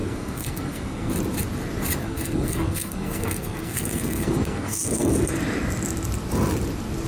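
Long acrylic fingernails scratching and picking through beard stubble on a face: soft rustling with a scatter of small clicks and taps, loudest about five seconds in.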